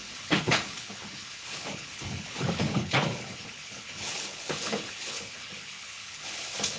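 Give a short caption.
Irregular knocks and clatter of kitchen utensils and cookware on a countertop, a dozen or so spread unevenly, over a steady faint sizzle from a pot of peppers cooking on the stove.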